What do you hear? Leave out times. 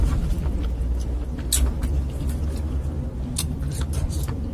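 Close-miked eating: wet clicks and smacks of chewing rice and soft boiled bottle gourd, with scattered sharp clicks of a spoon and fingers against a plate.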